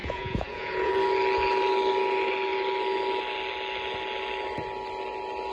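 Emergency Alert System two-tone attention signal, a steady dual tone, playing from a radio speaker over static hiss. It cuts off shortly before the end, leaving a lower steady tone and hiss.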